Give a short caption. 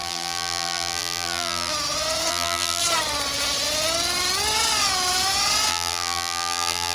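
Turbowheel Phaeton electric scooter doing a burnout: the rear hub motor whines at full power while the rear tyre spins and scrubs on concrete, its pitch wavering up and down.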